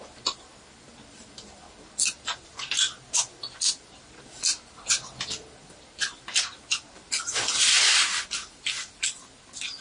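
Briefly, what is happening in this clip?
Close-up eating of orange segments: scattered sharp wet mouth clicks and smacks as they are chewed.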